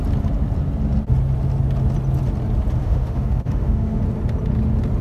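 Steady road and engine noise heard inside a moving vehicle's cabin at highway speed, a low rumble with an engine hum that shifts in pitch a few times.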